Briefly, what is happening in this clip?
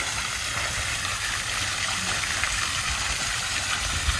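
Small garden waterfall running into a pond: a steady rush of water.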